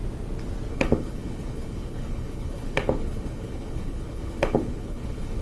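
Three clicks from the push switch built into a rotary encoder, about two seconds apart, each a quick press-and-release pair. Each press applies the selected LED function.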